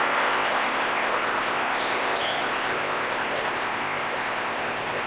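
Steady hiss from a trail camera's microphone, with three faint, short, high chirps from a small bird about two and a half, three and a half and five seconds in.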